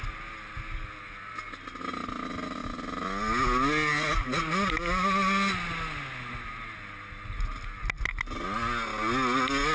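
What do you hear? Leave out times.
Dirt bike engine revving hard and easing off in repeated rising and falling sweeps as the rider accelerates and shifts along a motocross track, over steady wind noise on the helmet-mounted microphone.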